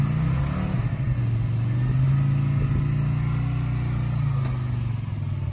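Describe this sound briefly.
Suzuki cruiser motorcycle engine running.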